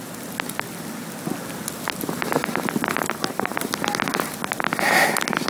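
Footsteps crunching through deep fresh snow: a few scattered crunches at first, then a dense run of them from about two seconds in.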